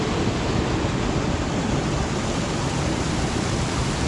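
Small waterfall sheeting down a rock face: a loud, steady rush of falling water.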